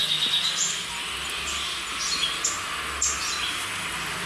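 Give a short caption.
Backyard chickens and small birds calling.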